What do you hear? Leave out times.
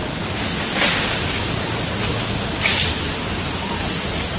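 Forest ambience: a steady high-pitched insect drone.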